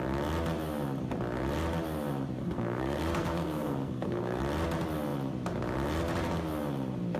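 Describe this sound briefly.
Yamaha YZF-R125's 125 cc single-cylinder four-stroke engine revving over and over through a modified Dominator aftermarket exhaust.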